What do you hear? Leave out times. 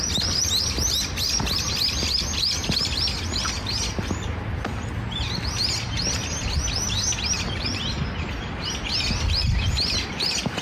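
A flock of small birds chirping in dense, overlapping runs of quick high calls, with short pauses between runs.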